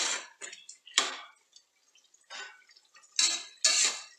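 Metal spoon scraping against the inside of a pressure cooker while stirring chicken pieces with spices, in about six short, irregular strokes.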